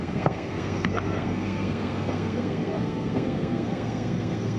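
Running noise of a moving passenger train's carriage, wheels rolling and rattling on the rails, heard through an open compartment window. A couple of sharp clicks come in the first second or so, and a faint high wheel squeal shows up near the end.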